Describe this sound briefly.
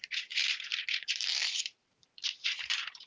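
Sheets of drawing paper being handled and slid about on a desk.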